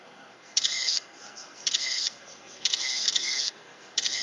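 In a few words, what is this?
camera shutter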